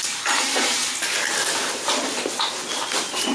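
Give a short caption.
Hands scraping and scooping through a heap of fine grey powder, with a dry rustling hiss and small clicks and taps as the little paper cracker casings are handled.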